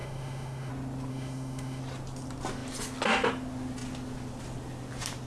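A faint steady low hum, broken by a short clatter of two or three knocks about halfway through and a single sharp click near the end.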